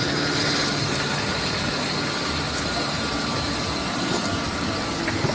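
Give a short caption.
A car engine idling with a steady low hum over outdoor background noise.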